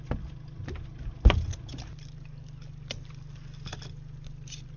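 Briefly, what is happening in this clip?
Knocks, clicks and scrapes of a large barramundi and a metal lip grip being handled on a boat's carpeted deck and measuring board, over a steady low hum.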